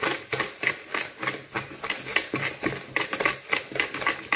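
Wire balloon whisk beating eggs and sugar in a mixing bowl: quick, even clicking as the wires strike the bowl several times a second, the mixture being whisked until the sugar dissolves and it turns lighter.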